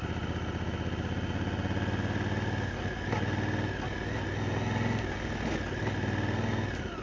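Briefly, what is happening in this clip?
Honda Africa Twin's parallel-twin engine running under way on a dirt track, heard close up. The note holds fairly steady.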